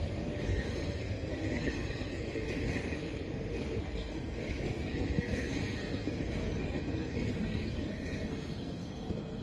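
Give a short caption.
Double-stack intermodal freight train rolling past close by: a steady rumble and clatter of the well cars' wheels on the rail.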